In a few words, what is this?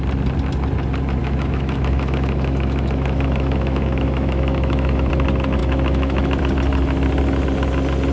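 excavator engine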